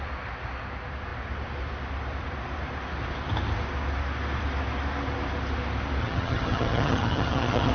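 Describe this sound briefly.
Electroputere LDE 060-DA diesel-electric freight locomotive approaching from a distance, its Sulzer diesel engine a low, steady hum that grows gradually louder.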